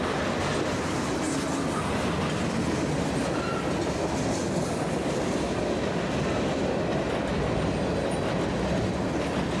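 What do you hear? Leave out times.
Freight cars rolling past close by: a steady, loud rumble of steel wheels on rail, with continuous clicking as the wheels pass over the rail joints.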